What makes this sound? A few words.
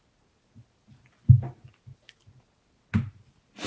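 clicks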